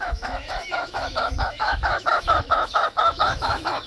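Chicken clucking: a fast, even run of short calls, about six a second.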